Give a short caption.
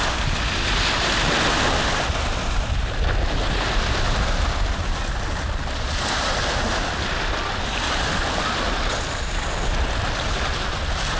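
Rustling and rubbing noise close to the microphone from cross-stitch cloth and hands being handled as a needle is worked through the fabric.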